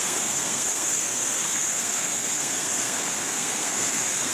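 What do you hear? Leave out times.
Fast mountain river rushing in whitewater rapids over boulders: a loud, steady rush of water.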